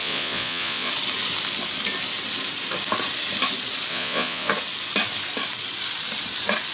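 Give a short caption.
Sliced okra and garlic sizzling in hot oil in a frying pan, stirred with a slotted metal spatula that scrapes and clicks against the pan many times.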